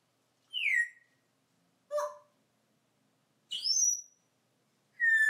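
African grey parrot whistling and calling: four separate calls, a falling whistle about half a second in, a short lower call, a rising whistle, and a steady held whistle near the end.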